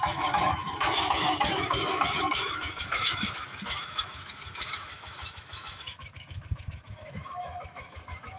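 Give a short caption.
Power tiller's single-cylinder diesel engine chugging steadily with distinct firing pulses as it pulls a trolley.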